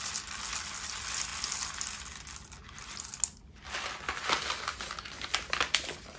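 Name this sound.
coffee beans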